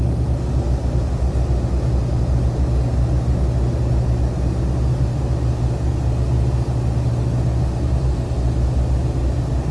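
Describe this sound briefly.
Dash 8-100 turboprop engines and propellers droning, heard inside the cabin beside the propeller: a loud, steady low hum with a deep, even propeller tone.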